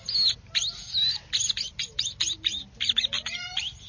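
A run of rapid, high-pitched peeping chirps from small birds, about four or five a second.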